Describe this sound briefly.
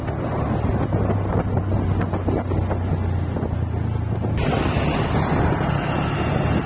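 Steady engine hum of the moving vehicle carrying the camera, with wind rushing over the microphone.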